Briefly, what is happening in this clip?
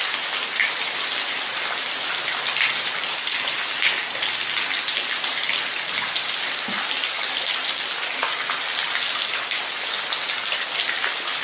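Soft rain falling steadily: an even hiss with the clicks of single drops striking here and there.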